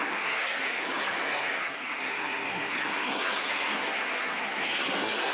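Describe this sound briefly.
Small sea waves breaking and washing up a sandy beach.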